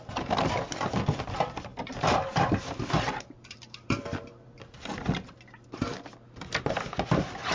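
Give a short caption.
Aluminium drink cans being pulled one at a time out of a cardboard 12-pack box and packed into a soft cooler bag: irregular rustling of cardboard and fabric with short knocks of cans being handled and set down.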